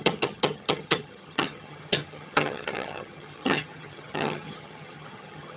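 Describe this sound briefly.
Kitchen utensils knocking.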